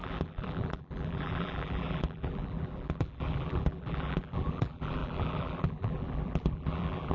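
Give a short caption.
Fireworks display: a dense, continuous barrage of firework bangs with a heavy low rumble.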